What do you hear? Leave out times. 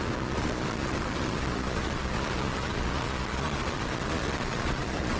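Tamas river water rushing over and between sandstone boulders in rapids below a waterfall.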